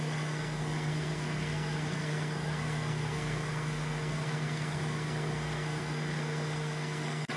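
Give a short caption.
Microwave oven running: a steady low electrical hum with fan noise.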